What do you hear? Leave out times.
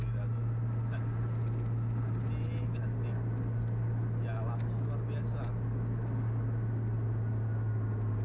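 Steady low drone of engine and road noise heard inside a vehicle cruising at highway speed, about 110–120 km/h.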